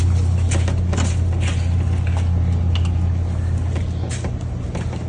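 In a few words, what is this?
hum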